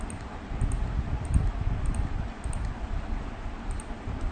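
Light computer clicks from entering data in software, mostly in quick pairs, recurring about every half second to second over a low steady background rumble.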